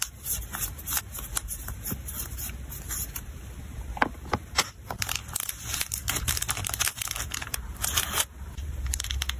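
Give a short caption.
Close-up handling of small paper items and plastic packaging. Paper stickers rustle and tick against a clear plastic case.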